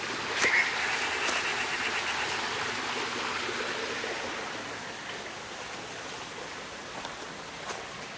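Forest ambience: a steady hiss with a rapid trilling animal call running for about three seconds from about a second in, and a couple of light clicks near the start.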